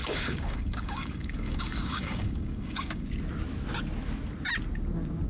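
A steady low rumble with scattered light clicks and knocks as a just-landed perch and its lure are handled in a boat.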